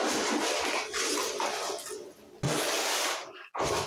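Cardboard packaging and plastic wrapping rustling and scraping as a boxed set-top box is unpacked by hand: a long rustle, a short pause, then a second burst and a few shorter ones near the end.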